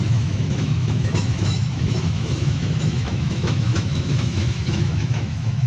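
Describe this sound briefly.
Loaded cement freight wagons rolling past close by: a steady heavy rumble of steel wheels on the rails, with sharp clicks and clacks here and there.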